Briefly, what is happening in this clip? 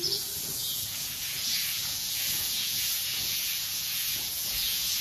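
Garden hose spray nozzle spraying water onto a horse's wet coat: a steady hiss of spray with splashing.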